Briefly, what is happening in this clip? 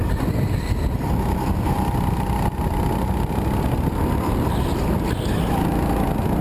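Go-kart engine running at racing speed, recorded on board, its pitch rising and falling; heavy rumble and wind noise on the camera's microphone.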